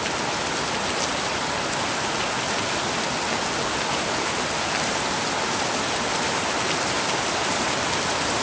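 Steady, even rainfall, a recorded rain sound laid over the intro.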